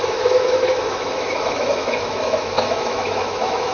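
Kitchen tap running water into a plastic bowl, a steady rush of filling water.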